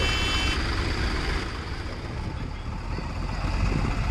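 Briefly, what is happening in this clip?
Diesel engines of a Swaraj 744 FE tractor and a JCB 3DX backhoe loader running steadily while the loader works.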